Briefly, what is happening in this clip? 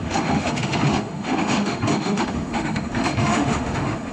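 Tata Hitachi 210 Super hydraulic excavator working: a steady diesel engine drone under frequent clatter and knocks as the steel bucket scrapes and drags rocks and mud.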